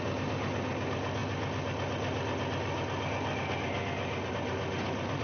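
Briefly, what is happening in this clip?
Old backhoe's diesel engine running from inside the cab.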